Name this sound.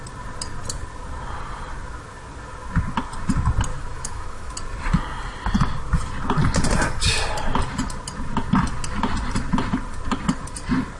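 computer keyboard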